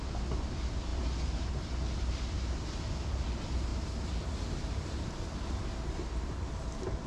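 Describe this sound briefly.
Wind buffeting the camera's microphone: a steady low rumble of noise with no clear events, the same while riding the escalator and walking out into the open.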